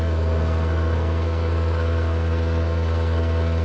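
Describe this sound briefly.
New Holland T7030 tractor's six-cylinder diesel engine running steadily, powering the hydraulics as the Beco Carrier hooklift trailer tips its container.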